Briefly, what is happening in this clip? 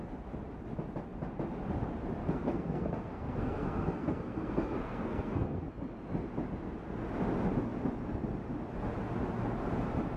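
CPTM series 8500 electric multiple-unit train running at a station platform.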